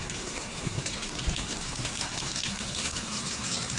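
Rain pattering steadily, with many separate drops ticking.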